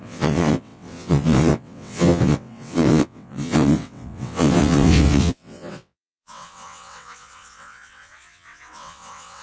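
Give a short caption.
Cardboard delivery boxes being heaved, dropped and shoved onto a pile: a run of loud rustling thuds and scrapes.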